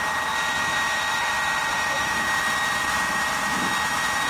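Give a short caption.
Electric air blower feeding a coal forge fire.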